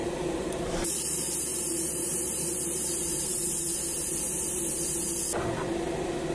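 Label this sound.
airbrush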